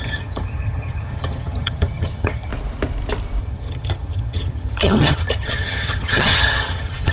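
Hand rubbing and squeezing a child's bike handlebar grips, with small clicks and scrapes and a few louder knocks about five and six and a half seconds in. Near the end a dog starts whining in short high squeaks.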